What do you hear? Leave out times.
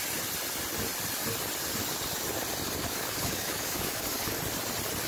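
Merchant Navy class three-cylinder steam locomotive pulling away under power: a loud steady hiss of steam escaping low by the wheels, with its chuffing beating underneath.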